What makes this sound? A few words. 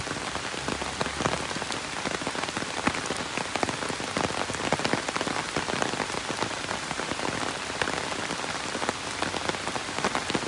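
rain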